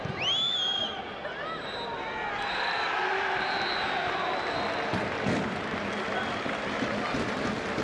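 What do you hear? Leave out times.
Pitch-side sound at a football match: shouting voices and crowd noise.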